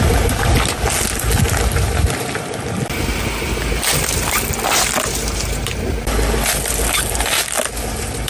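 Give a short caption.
Car tyre rolling over plastic bottles filled with water beads, crushing them: crackling and sharp cracks of the plastic giving way, with the beads popping and squelching, over a low tyre rumble. The crunching comes in several separate bursts.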